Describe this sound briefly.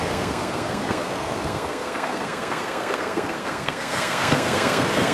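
Ocean surf.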